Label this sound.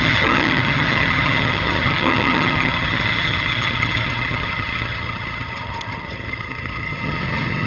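ATV engine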